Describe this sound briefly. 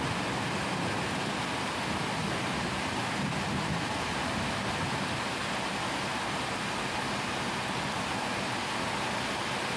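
Steady rain of a heavy thunderstorm.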